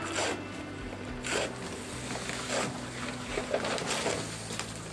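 Heavy fabric concrete column form rustling and ripping in a series of short, sharp swishes as it is handled and peeled off a cast concrete column.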